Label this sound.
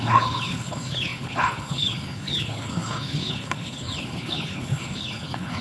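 chickens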